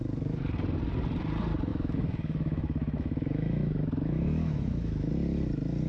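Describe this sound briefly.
Dirt bike engine running under constantly changing throttle while riding a rough trail, its pitch rising and falling again and again.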